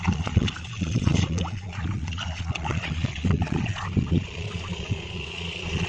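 Shallow muddy pond water splashing and sloshing in irregular strokes as a man wades and works a hand net through it, over a low rumble of wind on the microphone.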